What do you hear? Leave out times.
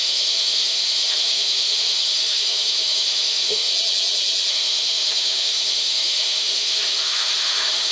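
Cicadas singing in a loud, steady, unbroken chorus.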